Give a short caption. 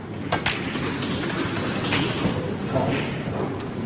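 Snooker balls clicking.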